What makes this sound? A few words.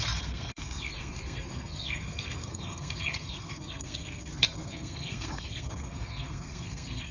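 bird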